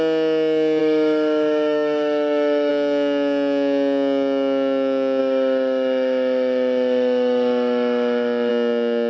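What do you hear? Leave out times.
Electromechanical rotary civil-defence siren with a mushroom hood, winding down after its run.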